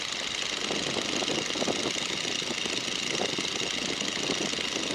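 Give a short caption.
Boeing N2S-3 Stearman biplane's Continental R-670 radial engine running steadily in flight, during a banking turn.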